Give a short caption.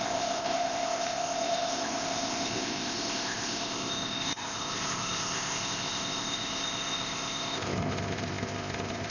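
Military helicopter's turbine engines and rotor running steadily, a dense noise with a constant high whine.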